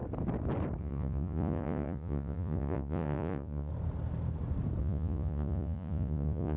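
Loud wind buffeting the microphone on a moving boat, with a low steady engine hum underneath.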